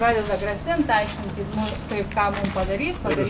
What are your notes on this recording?
Night excursion in recently closed Lukiskiai prison. Perimeter walk.